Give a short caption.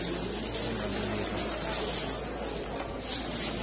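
Rustling and handling noise from bags and objects being pressed onto the stone, over a low hubbub of people close by, with a couple of light knocks.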